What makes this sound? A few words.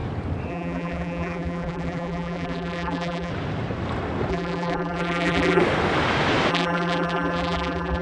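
ocean waves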